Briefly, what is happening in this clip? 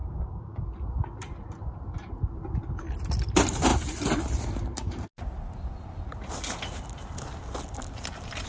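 Metal swing chains jangling and rattling in two spells.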